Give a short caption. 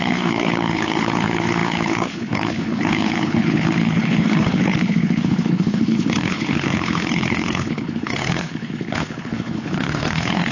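Kubota L3608 tractor's diesel engine through a loud aftermarket exhaust, working under load. Its revs dip and recover again and again as it pushes soil.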